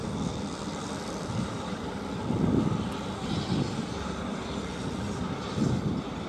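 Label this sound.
ship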